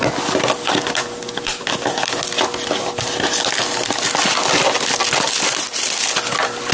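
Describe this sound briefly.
Plastic shrink wrap being cut and torn off a small cardboard trading-card box, crinkling and tearing in irregular rustles.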